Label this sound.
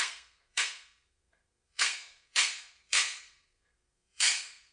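slapstick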